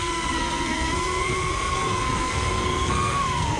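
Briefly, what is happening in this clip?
FPV racing drone's brushless motors giving a steady high-pitched whine with a low rumble of air noise.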